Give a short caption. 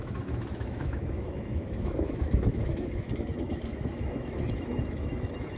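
A coupled pair of NGT6DD low-floor trams rolling slowly past at close range: wheels rumbling on the rails with occasional clicks, over a faint steady high whine.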